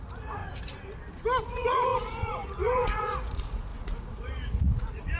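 People shouting out on an American football field as a play is run, the calls rising and falling in pitch about one and a half to three seconds in. A sharp clack comes about two and a half seconds in and a short low thump near the end.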